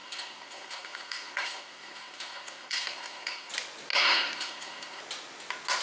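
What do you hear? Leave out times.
Wood logs burning in a fireplace, crackling with irregular sharp pops and snaps.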